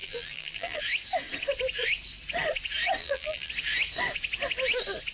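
Forest ambience: insects chirping in rapid pulsing runs over a steady high hiss, with birds calling in short chirps and notes.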